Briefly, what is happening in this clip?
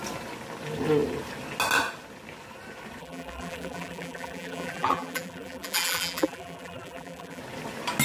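Cooking utensils clattering in a nonstick wok as carrot and potato go in: a wooden spatula knocks against the pan in about five sharp clacks.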